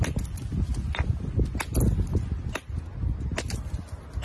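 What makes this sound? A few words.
rock hammer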